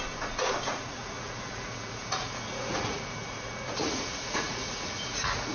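Steady hum of commercial kitchen equipment, with scattered knocks and clatters of utensils and dishes on a stainless steel counter. There are about six in all, and the sharpest comes near the end.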